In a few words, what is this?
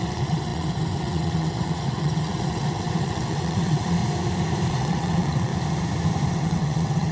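combine harvester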